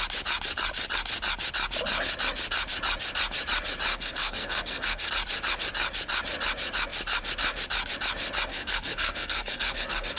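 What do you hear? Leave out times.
Fire plough.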